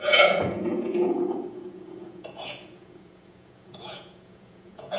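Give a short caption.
Free-improvised sounds made with objects on tabletops.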